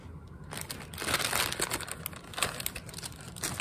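Plastic bags crinkling as hands rummage through them, starting a little under a second in and going on in uneven bursts.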